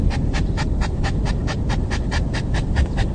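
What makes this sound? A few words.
dog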